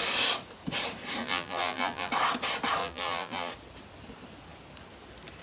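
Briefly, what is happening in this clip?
Fingers rubbing and smoothing a Chalk Couture silkscreen transfer down onto a framed board, the plastic sheet scuffing in quick repeated strokes.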